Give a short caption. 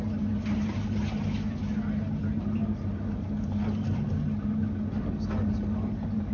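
Boat engine idling steadily, a constant low hum, with scattered short clicks and knocks.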